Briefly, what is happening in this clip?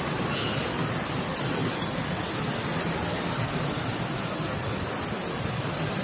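Steady, high-pitched drone of insects in the trees, running evenly with no breaks.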